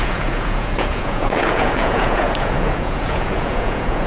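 Dynamite blasts echoing around the hills: about half a dozen sharp bangs, the loudest about one and a half seconds in, each followed by a rolling echo, over a steady low rumble.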